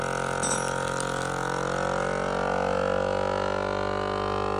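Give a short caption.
Electric vacuum sealer from the MEAT! brand running its pump as it draws the air out of a bag of deer meat.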